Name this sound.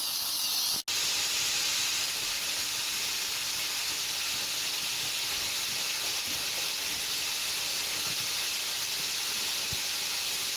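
hiss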